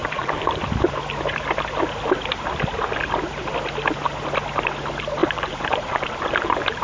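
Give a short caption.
Kishu dog lapping water from a flowing irrigation ditch: a dense, irregular run of quick wet clicks and splashes as its tongue hits the water.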